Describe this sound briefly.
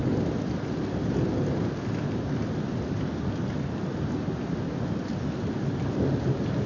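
Thunderstorm rain falling steadily, with scattered drops ticking near the microphone.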